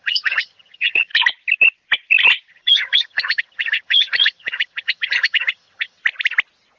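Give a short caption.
Common quail calling.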